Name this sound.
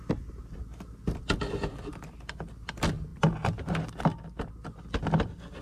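tools on metal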